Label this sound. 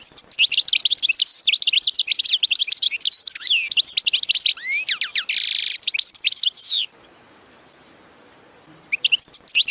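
goldfinch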